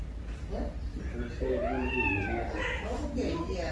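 Persian cat giving a long, drawn-out meow that rises and then falls in pitch, starting about one and a half seconds in, followed by a shorter call near the end.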